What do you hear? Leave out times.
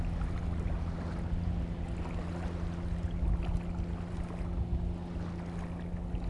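Wind buffeting the microphone as a low, steady rumble over open lake water.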